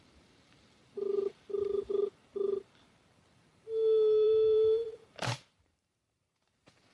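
Low hooting dove call, four short hoots and then one long held hoot, to lure juriti (white-tipped doves), then a single sharp crack from a Jade 5.5 mm spring-piston air rifle firing, a rifle with a weak spring. A couple of faint clicks near the end.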